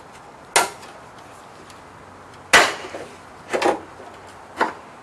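Four sharp clacks about a second apart, the second the loudest: plastic trim clips being pried and popped loose with a pointed tool on the inside of a car's hatch lid.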